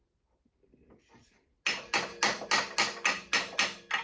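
Hammer striking metal nine times in quick succession, about four blows a second, each with a short metallic ring, knocking the three-phase motor's mounting fixing into line on the lathe bracket.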